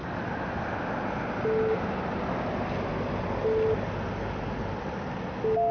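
Steady engine noise from an idling truck, with a short beep about every two seconds and a louder, higher, longer beep near the end.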